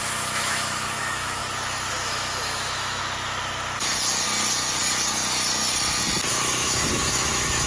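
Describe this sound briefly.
Electric angle grinder grinding steel along a gouged crack in an excavator bucket, a harsh steady hiss.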